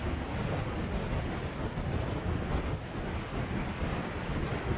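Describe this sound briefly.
Honda CB500X's parallel-twin engine running under way, buried in heavy wind rush on the microphone.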